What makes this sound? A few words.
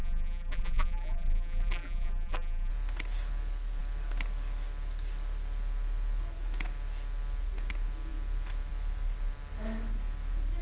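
computer mouse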